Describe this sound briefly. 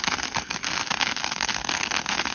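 Ground fountain fireworks spraying sparks with a dense, loud crackle.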